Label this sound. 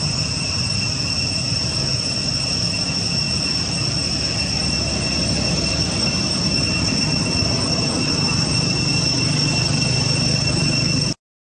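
cicada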